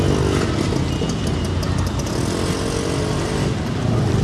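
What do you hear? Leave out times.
A motor vehicle's engine running steadily.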